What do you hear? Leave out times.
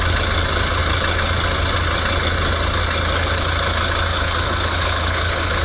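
Mount Etna's lava fountain erupting.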